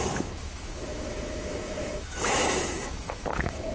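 A man sniffing twice through the nose at a glass of whisky, two short breathy sniffs about two and a half seconds apart, as he noses the dram after tasting it.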